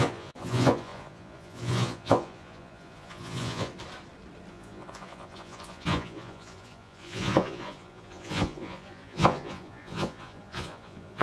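Kitchen knife chopping fresh leafy greens on a wooden cutting board: about a dozen irregular knocks as the blade cuts through the leaves onto the board.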